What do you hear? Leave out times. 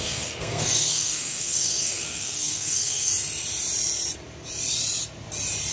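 Motor-driven grinding wheel grinding a forged iron knife blade: a harsh hiss of steel against the stone, broken by several short gaps between passes, over the steady hum of the motor.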